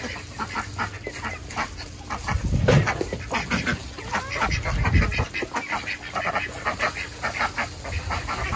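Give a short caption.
Young ducks calling over and over in short calls, with a few dull knocks from the wire-mesh door of their shelter being worked.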